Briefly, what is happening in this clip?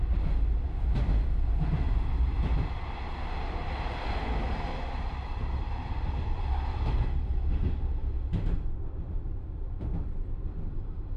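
Onboard running sound of a JR Shikoku 1500 series diesel railcar at speed, heard inside the passenger cabin. A steady low rumble comes from the running gear and its Komatsu diesel engine, with wheels clicking over rail joints.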